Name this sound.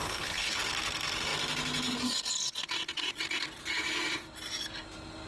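wood lathe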